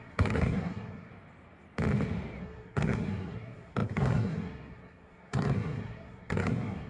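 Daytime fireworks: aerial shells bursting overhead with loud bangs, seven of them at roughly one-second intervals. Each is followed by a rolling echo that dies away.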